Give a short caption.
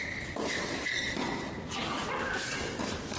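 Tennis rally on an indoor hard court.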